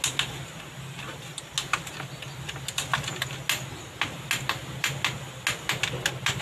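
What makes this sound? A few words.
3D pen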